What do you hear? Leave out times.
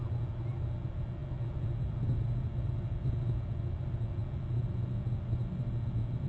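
A steady low rumble.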